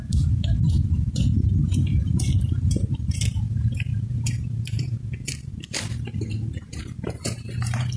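Footsteps on a path, about two a second with one sharper click about five and a half seconds in, over a steady low rumble of wind and handling on the microphone.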